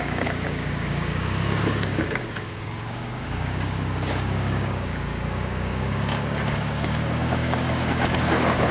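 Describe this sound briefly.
An off-road SUV's 3.0-litre V6 engine working under load as it crawls over rocks.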